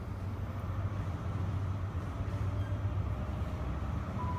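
Diesel engines of a Class 158 multiple unit running at the platform, a steady low rumble that grows a little louder about a second in. A thin steady high tone starts just before the end.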